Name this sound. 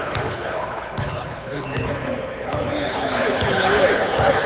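basketball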